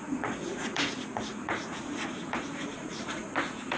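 Chalk writing on a chalkboard: irregularly spaced, sharp taps and short scrapes as letters are chalked on, fairly faint.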